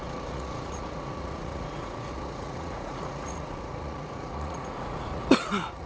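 Portable generator running with a steady hum. One short, sharp sound cuts through it near the end.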